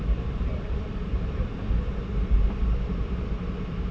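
Cabin noise of a Boeing 717-200 taxiing: a steady low rumble from its rear-mounted Rolls-Royce BR715 turbofans at taxi power, with a faint steady hum over it.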